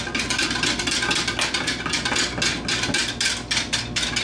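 Small wire whisk beating flour into milk in a measuring cup, a fast run of clinking strokes against the cup's sides, about six a second.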